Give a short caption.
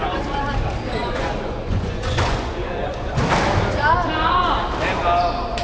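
A squash rally: the ball is struck by rackets and smacks off the court walls again and again at an irregular pace, with sneakers squeaking now and then on the wooden floor.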